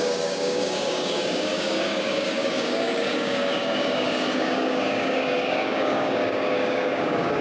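Racing outboard engines of several Formula One tunnel-hull powerboats running at high revs together: a steady, loud drone in which a few engine pitches sit close together and drift slightly up and down.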